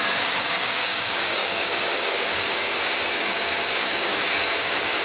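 Mist coolant spray nozzle hissing loudly and steadily as it cools the cut on a CNC-converted Myford Super 7 lathe, with the lathe turning the part beneath it.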